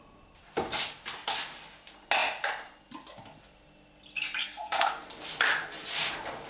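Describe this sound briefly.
Kitchen handling sounds.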